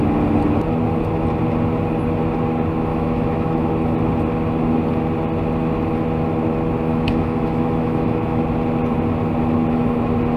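Steady road and engine noise inside a car cruising on a highway, with a constant low hum.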